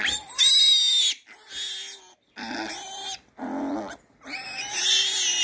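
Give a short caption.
A day-old piglet squealing loudly and repeatedly.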